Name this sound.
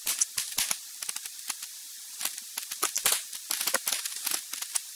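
keyboard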